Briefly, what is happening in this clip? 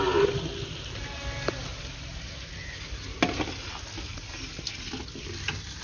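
Ghee-and-sugar syrup sizzling and bubbling in a brass karahi over a wood fire, with the metal ladle stirring and clicking against the pan.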